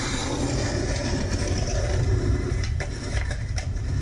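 Skateboard wheels rolling on pavement: a steady low rumble, with a few sharp clacks of the board from about three seconds in.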